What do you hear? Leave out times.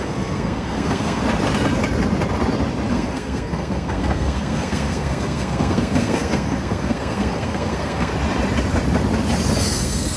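Freight train cars rolling past with steady wheel-on-rail noise and clickety-clack over the rail joints.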